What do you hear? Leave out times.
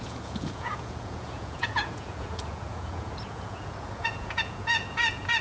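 Turkey yelping.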